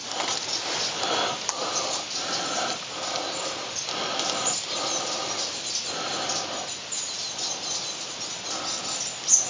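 Outdoor ambience with animal calls repeating several times in the first half, and high bird chirps scattered throughout.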